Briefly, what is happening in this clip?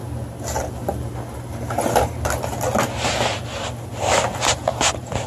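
Hands handling small plastic toy figures and their plastic packaging: scattered clicks and short rustles.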